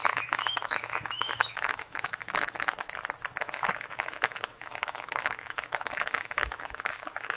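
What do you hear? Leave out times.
Light rain pattering on an umbrella overhead, a dense run of small ticks.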